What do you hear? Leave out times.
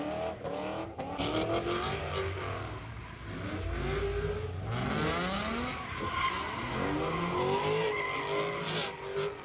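A car spinning donuts.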